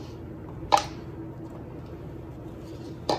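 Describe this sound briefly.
Small plastic cups and a stir stick clicking and tapping as paint is poured and layered into a plastic cup.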